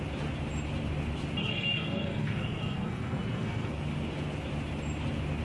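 Steady road traffic noise with a constant low hum underneath, and a brief faint high tone about two seconds in.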